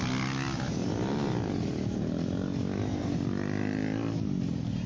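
Motorcycle engines revving, the pitch rising and falling several times as the riders work the throttle to hold wheelies.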